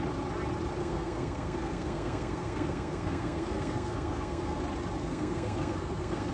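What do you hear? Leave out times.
Diesel train engine idling steadily while the train stands at the platform, a constant low rumble with a steady hum.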